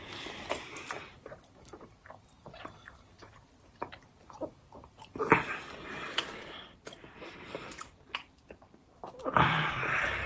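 Close-up mouth sounds of someone eating: chewing with frequent wet clicks and lip smacks. A longer wet noise comes about five seconds in, and another about nine seconds in as fingers are sucked clean.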